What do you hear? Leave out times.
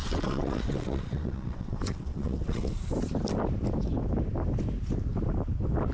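Wind buffeting the microphone in a steady low rumble, with scattered sharp clicks and knocks from handling a spinning rod and reel.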